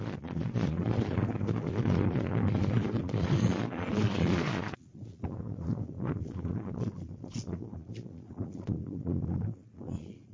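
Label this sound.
wind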